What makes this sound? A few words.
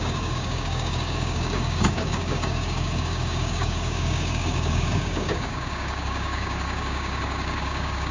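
garbage truck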